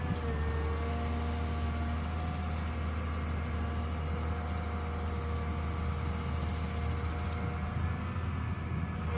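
Volvo EW160 wheeled excavator's diesel engine running steadily, with a hydraulic whine that bends in pitch as the boom lifts the ditch-mowing bucket out of the ditch. The machine gets louder about nine seconds in.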